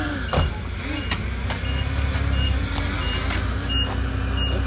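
Reversing alarm on a heavy construction vehicle beeping steadily, one high tone about every 0.7 seconds, over the low, steady running of the machine's engine. A sharp knock sounds about half a second in, with a couple of lighter clanks soon after.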